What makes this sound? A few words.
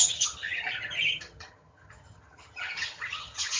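budgerigar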